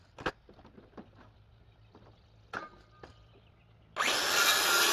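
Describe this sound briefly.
Cordless circular saw cutting repeated kerfs into a pressure-treated 4x4 post to notch it.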